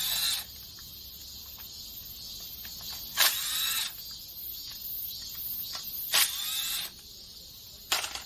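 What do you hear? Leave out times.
Cordless drill-driver spinning out small hex-head bolts from a scooter's plastic drive-belt filter cover.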